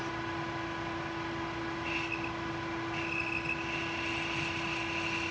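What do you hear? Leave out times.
Metal lathe running with a steady motor and gearing hum while a boring bar cuts inside the bore of a spinning workpiece.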